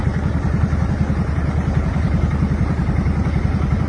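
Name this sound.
vehicle engine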